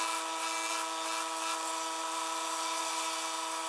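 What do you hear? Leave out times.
Pressure washer running with a surface cleaner on concrete: a steady machine whine with the hiss of water spraying under the cleaner's hood.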